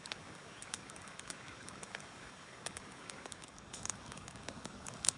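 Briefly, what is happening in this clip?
Small campfire crackling.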